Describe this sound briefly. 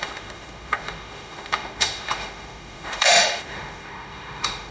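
Scattered light clicks and knocks of plastic and metal parts being handled while an electric golf trolley's motor assembly is taken apart.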